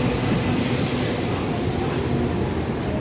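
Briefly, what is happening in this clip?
R142 subway train standing at the platform, running a steady hum with a high hiss.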